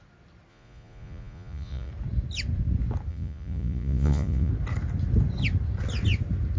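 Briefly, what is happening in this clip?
House sparrows chirping a few short, high chirps.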